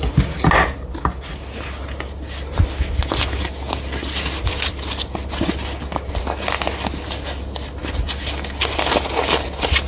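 Gloved hands rustling and crinkling brown paper wrapping while unwrapping a small steel angle block, with light clicks and taps of steel against the wooden case. A single sharp knock just under half a second in as a block is set down into the case.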